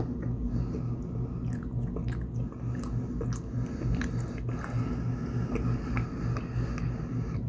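Chewing a mouthful of taro fudge: scattered small, wet mouth clicks and smacks over a steady low hum.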